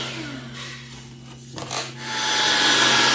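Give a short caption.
Eufy cordless stick vacuum cleaner running in several long stretches broken by short gaps.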